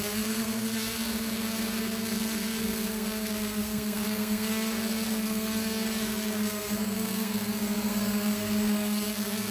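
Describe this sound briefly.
Drone's electric motors and propellers whining at a steady, held pitch, recorded by the camera on the drone.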